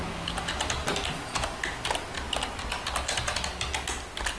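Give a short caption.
Typing on a computer keyboard.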